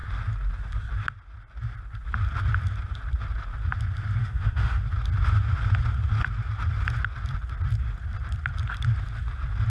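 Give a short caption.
Strong wind buffeting a GoPro Hero3's microphone.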